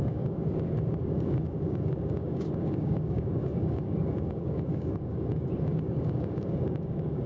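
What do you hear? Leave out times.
Steady low roar of cabin noise inside a Boeing 737-700 in flight: its CFM56-7B turbofan engines and the airflow over the fuselage, heard from a window seat over the wing.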